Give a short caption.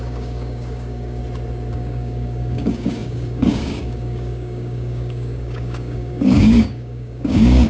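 Juki industrial sewing machine with its motor humming steadily, stitching in short runs.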